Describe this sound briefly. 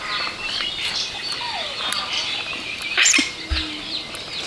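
Birds chirping and clucking in the background, many short high calls.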